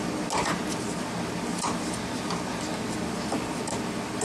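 A screwdriver tip prying and tapping at plastic quick-connect fuel line fittings on a fuel pump module, making a few sharp plastic clicks at irregular intervals. The sharpest click comes just under two seconds in.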